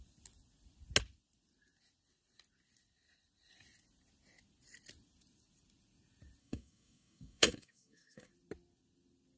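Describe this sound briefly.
Small hatchet chopping an upright log into firewood: several sharp chops at uneven intervals.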